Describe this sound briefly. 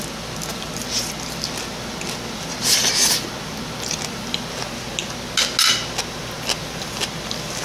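Metal fork and spoon clicking against plastic bowls while eating, with scattered small clinks.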